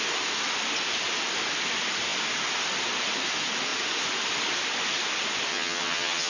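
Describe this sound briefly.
A steady, loud hiss that stays even throughout.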